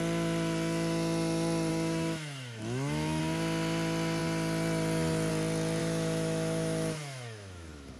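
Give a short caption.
Mitsubishi TL261 26cc two-stroke brush cutter engine run on the throttle.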